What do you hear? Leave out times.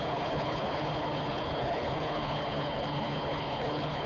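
Quadcopter's electric motors and propellers hovering, heard close up from its onboard camera: a loud, steady whine whose pitch wavers gently up and down as the motors hold position.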